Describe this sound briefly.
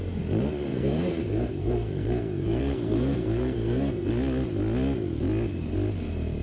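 2014 Yamaha YFZ450R's single-cylinder four-stroke engine revving hard under racing throttle, its pitch climbing and dropping over and over as the rider gets on and off the gas.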